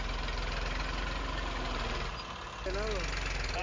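Tractor diesel engine running steadily with a regular low pulse as the tractor pushes soil with its front blade, easing briefly a little past two seconds in.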